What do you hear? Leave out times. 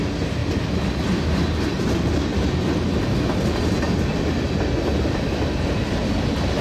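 Freight cars of a CSX mixed freight train rolling past: boxcars, a bulkhead flatcar, tank cars and covered hoppers. Their steel wheels clatter and rumble steadily over the rails, with no change in pace.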